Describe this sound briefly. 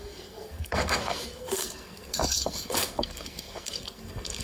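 Close-up eating sounds of Samyang spicy instant noodles: noodles sucked in and chewed, with a metal spoon and chopsticks clicking now and then against a bowl and a metal tray.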